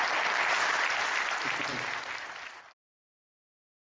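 Audience applauding in a theatre; the applause drops suddenly about a second in, then fades out and ends about three seconds in.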